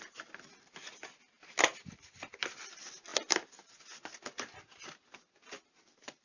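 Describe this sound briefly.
Die-cut cardboard pieces being pressed out of a printed card sheet by hand: irregular short snaps and tearing sounds as the card tabs break, in clusters with brief pauses between.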